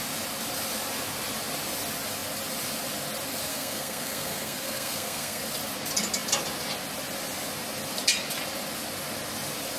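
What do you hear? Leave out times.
Laser cutting a metal tube: a steady sizzling hiss.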